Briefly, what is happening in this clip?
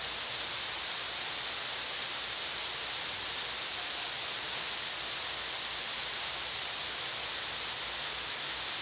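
Steady rushing noise, strongest in the upper range.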